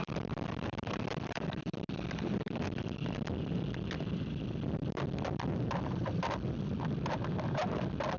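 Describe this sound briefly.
Steady low rumble heard underwater in a river.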